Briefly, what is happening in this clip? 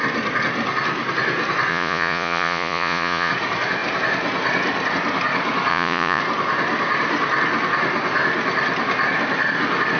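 O gauge three-rail model train rolling steadily along the track, heard from a flat car just behind the locomotive's tender: a continuous clatter and rumble of wheels on rail with a steady mechanical whine.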